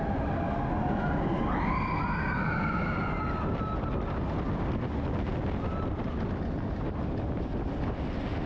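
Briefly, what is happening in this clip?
Vekoma steel roller coaster train running at speed on Expedition Everest: a steady rush of wind on the microphone and wheels rumbling on the track.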